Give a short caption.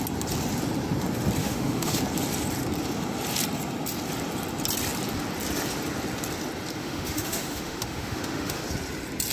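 A big pot of pipi clams boiling hard on a portable stove: a steady rumbling boil with scattered crackles and pops.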